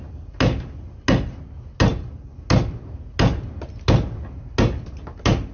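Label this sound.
hammer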